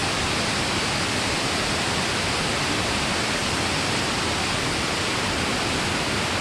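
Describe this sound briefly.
Steady rush of a mountain waterfall pouring over rock and the fast stream below it, an even roar of falling water that does not change.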